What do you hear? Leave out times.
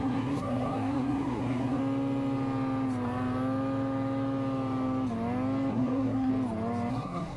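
Mountain snowmobile engine running at high revs under load as the sled climbs a steep chute in deep powder. The revs dip briefly and climb back several times.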